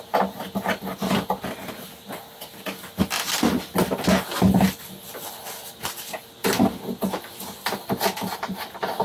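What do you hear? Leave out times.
Irregular handling noises on a workbench: light clicks, knocks and paper rustling as small plastic bottles, a plastic jug and a plastic mixing cup are moved and set down and a paper towel is crumpled.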